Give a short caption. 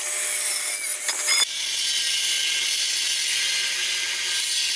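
Handheld electric angle grinder with a thin cut-off disc cutting through a rusty square steel bar.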